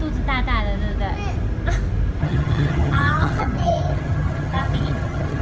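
Low engine and road rumble inside a city bus, with a toddler's high babbling voice over it. The rumble eases about two-thirds of the way through, leaving a steady low hum.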